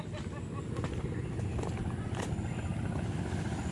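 An engine running steadily in the background, a low rough hum, with a few light knocks.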